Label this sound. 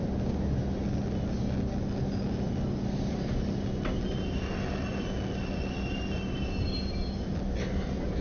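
subway train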